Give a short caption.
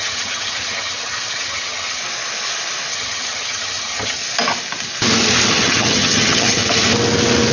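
Ground beef frying and sizzling in a hot nonstick skillet.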